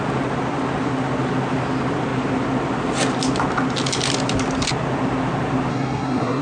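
A steady low electrical hum with a hiss, and a quick cluster of light plastic clicks and taps about three to four and a half seconds in as cream containers are handled.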